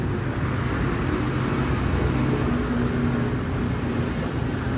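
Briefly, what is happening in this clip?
Road traffic.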